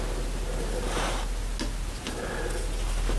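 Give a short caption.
Hands adjusting a bicycle saddle on its seat post and working the saddle clamp: faint rubbing and handling noise with a few sharp clicks.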